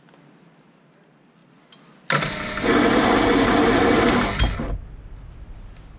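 Proxxon PD 250/e mini lathe switched on with a click about two seconds in. Its motor and gear train run for about two seconds, driving the lead screw while the threading tool takes a spring pass at final depth. A second click near four and a half seconds in marks it being switched off, and it winds down.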